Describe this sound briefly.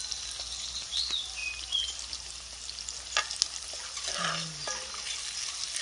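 Chopped natural seasoning sizzling steadily in hot oil in a black pot over an open fire.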